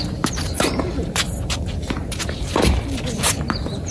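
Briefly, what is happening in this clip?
Tennis rally: tennis balls struck by racquets and bouncing on a hard court.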